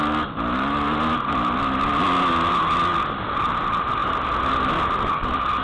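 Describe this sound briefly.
Motocross dirt bike engine revving up and down over and over with the throttle, heard from a helmet-mounted camera.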